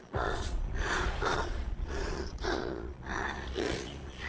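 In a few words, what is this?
breathing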